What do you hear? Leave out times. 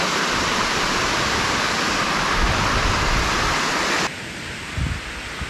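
Steady rushing hiss of water spilling down a concrete dam wall into a pool.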